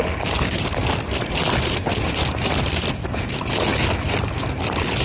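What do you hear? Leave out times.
Irregular crunching and crinkling of footsteps on a dry outdoor path, with rustling close to the microphone from the hand-held phone.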